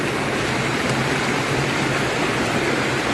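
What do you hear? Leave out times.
Steady rush of flowing water through a concrete channel, even and unbroken, with a steady low hum underneath.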